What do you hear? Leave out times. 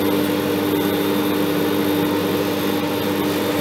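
Steady electrical buzz with one strong, unchanging hum tone, from the high-voltage supply driving a lit Geissler tube.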